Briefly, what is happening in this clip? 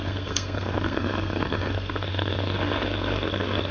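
Steady background hiss with no clear single event.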